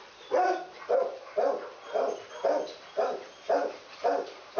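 Rottweiler barking in a steady run, about two barks a second, nine barks in all starting about half a second in.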